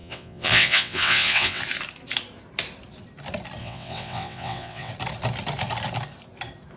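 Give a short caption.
A kitchen utensil clicking rapidly against a bowl while ingredients are mixed by hand, in several spells with short pauses between them.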